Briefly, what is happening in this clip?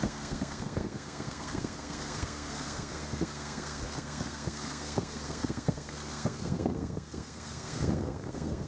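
A motor launch's engine running steadily, its pitch shifting a few times, with wind buffeting the microphone and water noise from the moving boat.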